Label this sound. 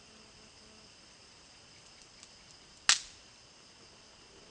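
insects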